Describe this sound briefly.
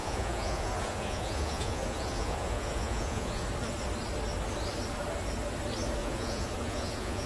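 Outdoor ambience.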